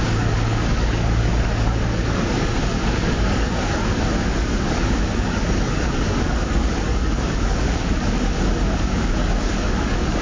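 Steady, loud vehicle rumble with a hiss over it, unbroken throughout.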